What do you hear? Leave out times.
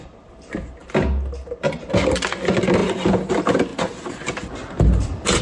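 Cardboard box and plastic wrapping being handled while unpacking an electric coffee grinder: rustling and scraping with scattered clicks and knocks.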